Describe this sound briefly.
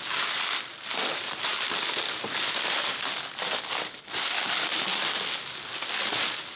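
Plastic stretch wrap being slit with an axe blade and torn off by hand, crinkling and rustling in loud, irregular bursts.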